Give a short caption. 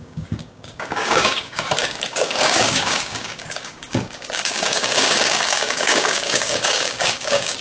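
Packaging crinkling and rustling as a prize tumbler is unwrapped, with small clicks and crackles throughout.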